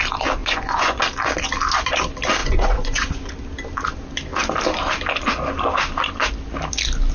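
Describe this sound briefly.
Close-miked eating sounds of raw ice goby sashimi and green vegetables: continuous wet chewing, slurping and lip smacks, a dense run of short clicks and squelches that swells with each new mouthful.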